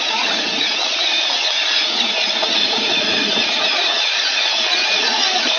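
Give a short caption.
Battery-powered ride-on toys, a toy tractor and a Power Wheels Dodge truck, driving over grass: the steady whine of their small electric motors and plastic gearboxes.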